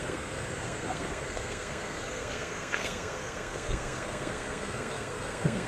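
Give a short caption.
A steady, high-pitched insect buzz over quiet outdoor background noise.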